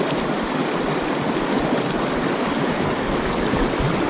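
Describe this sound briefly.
Shallow, rocky river water rushing over stones in a riffle.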